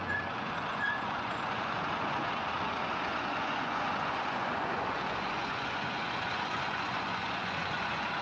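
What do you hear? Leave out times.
Highway traffic passing close by: the noise of heavy trucks and a bus, their tyres and diesel engines.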